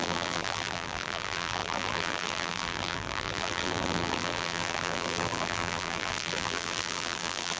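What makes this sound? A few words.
ocean waves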